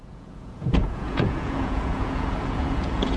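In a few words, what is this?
car door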